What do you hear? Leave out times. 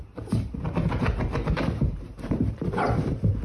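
Italian greyhound barking and whining in short bursts. Its paws scratch and dig at an upholstered armchair cushion.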